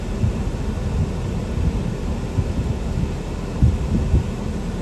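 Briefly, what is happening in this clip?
Steady low rumble of wind on the microphone and idling vehicles, heard from a stopped truck, with a few sharp thumps.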